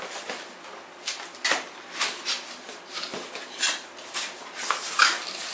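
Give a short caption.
Cardboard product box and its white foam insert being handled and opened: a string of light taps, knocks and scrapes.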